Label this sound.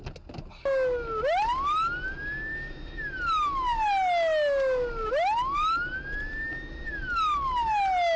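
police siren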